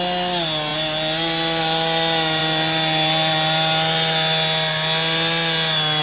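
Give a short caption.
Chainsaw cutting at high revs. Its pitch sags several times as it bogs down in the cut and rises again as it frees.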